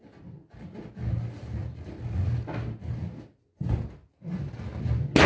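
Yellow latex balloon squeezed under a stiletto heel, the rubber rubbing and straining, then bursting with one loud pop about five seconds in.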